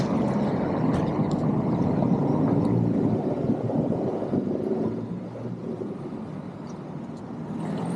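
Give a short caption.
Street traffic: motor vehicles running and passing.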